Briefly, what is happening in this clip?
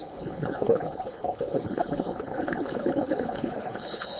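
Scuba diver breathing through a regulator underwater.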